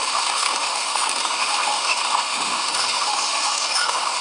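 Steady trickle of running water with small clinking ticks.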